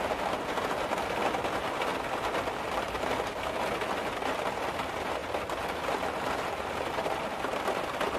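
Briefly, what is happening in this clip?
Heavy rain and floodwater, a steady rushing hiss with no voices.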